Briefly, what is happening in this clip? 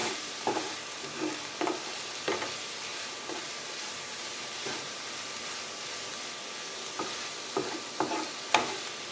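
Onion-tomato masala sizzling in a nonstick kadai as a spatula stirs it, with a scatter of short sharp taps and scrapes of the spatula against the pan. The spice powders are being sautéed until their raw smell cooks off.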